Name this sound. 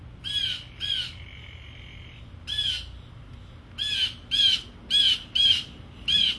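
blue jay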